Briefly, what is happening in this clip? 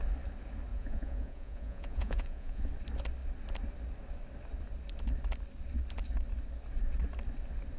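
Wind buffeting the microphone as a mountain bike rolls fast down a dirt singletrack, with a steady rumble of tyres on the trail and scattered sharp clacks and rattles from the bike jolting over rocks and roots.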